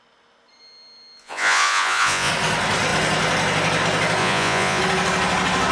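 2006 Suzuki Boulevard C90's V-twin engine, fitted with Cobra exhaust pipes, being started: a faint whir about half a second in, then the engine fires loudly about one and a half seconds in and settles into a steady, evenly pulsing idle.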